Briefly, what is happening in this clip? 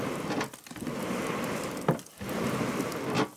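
Homemade charcoal burning hot in a forge while a large hand-worked bellows drives air through it.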